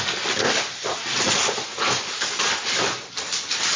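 Light, irregular knocks and rustles of craft supplies being handled and sorted, about six or seven in a row.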